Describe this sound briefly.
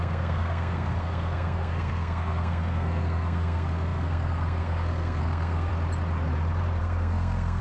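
Tractor's diesel engine running steadily under load.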